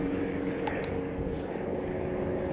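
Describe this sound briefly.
Engines of several First World War–type fighter biplanes droning steadily as they fly overhead together.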